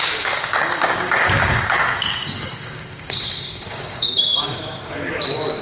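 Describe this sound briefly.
A basketball being dribbled on a hardwood gym floor, with sneakers squeaking and players' voices calling out, all echoing in a large, mostly empty gymnasium.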